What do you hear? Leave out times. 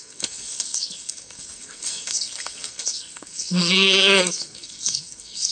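Goat kids bleating.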